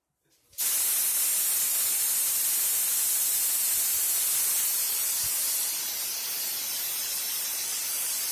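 R-410A refrigerant hissing out of a cylinder through a charging hose: a loud, steady hiss that starts about half a second in, eases slightly about halfway and cuts off sharply just before the end.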